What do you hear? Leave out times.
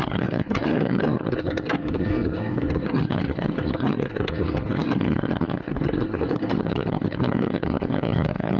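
Mountain bike descending a rough dirt and stone trail at speed: continuous tyre rumble and wind rush on the camera microphone, with dense rattling and clicks from the bike and stones.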